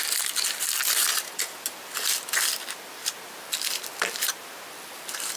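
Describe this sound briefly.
Foil wrapper of a chocolate egg crinkling and tearing as it is peeled off.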